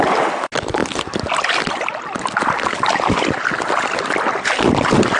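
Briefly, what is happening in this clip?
Swimming-pool water splashing and sloshing right at the microphone.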